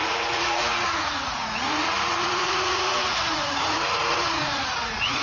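Bosch corded impact drill's motor running in reverse on test after a repair to its reverse switch, starting abruptly at full speed. Its whine sags and picks back up about three times.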